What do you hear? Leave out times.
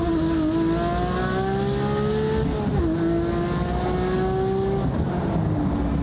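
Porsche 992 GT3's naturally aspirated flat-six through an IPE straight-piped exhaust, heard from inside the cabin.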